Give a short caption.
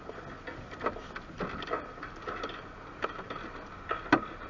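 Freshly landed guaibira (bluefish) flapping and jumping in the boat, giving irregular knocks and slaps against the hull or live well, over a faint steady hum.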